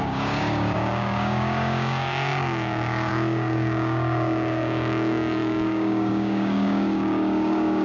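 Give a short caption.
Formula Offroad hill-climb car's engine revving at full throttle on a steep sand slope, its pitch wavering rapidly up and down. It cuts out briefly several times.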